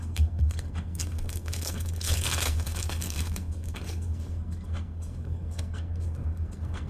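Hockey card pack's foil wrapper being torn open and crinkled, with the loudest stretch of tearing between about one and a half and three and a half seconds in, among light clicks of cards being handled.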